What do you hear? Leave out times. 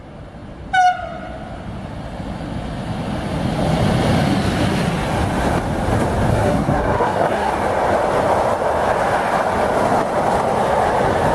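Freight train of enclosed car-transporter wagons running through a station.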